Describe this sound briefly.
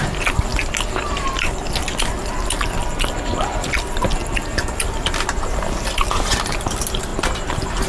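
Several people eating rice and curry with their hands: chewing and mouth sounds, with scattered light clicks and clinks against steel plates.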